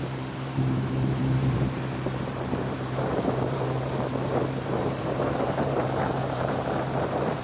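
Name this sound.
boat motor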